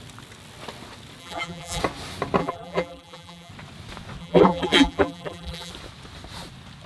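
Metal cookware clinking and clanking as a smaller frying pan is set on top of a sandwich in a frying pan and a lid is placed over it. A scatter of light knocks comes first, then two loud clanks about four and a half seconds in.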